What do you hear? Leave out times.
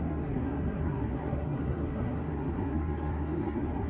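Steady low drone inside the cabin of a Boeing 737-800 in flight: the CFM56-7B turbofans and the airflow over the fuselage heard through the cabin walls.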